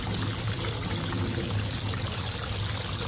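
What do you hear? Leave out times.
Water trickling and splashing steadily over rocks in a small garden waterfall.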